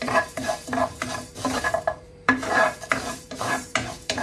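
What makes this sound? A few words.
spatula stirring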